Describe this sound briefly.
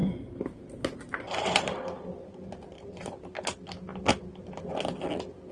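Crinkling and crackling of a foil mask sachet being squeezed and handled, a run of sharp crackles.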